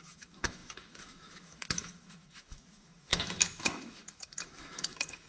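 Spark plug wire boots being pulled off the plugs of an Oliver 880 tractor's gasoline six-cylinder engine by hand. Single clicks about a second and one and a half seconds in, then a busier run of clicks and rustling over the last couple of seconds.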